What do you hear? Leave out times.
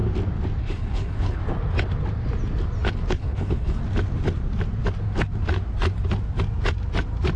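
Riding noise from a moving bike: a steady deep wind rumble on the microphone.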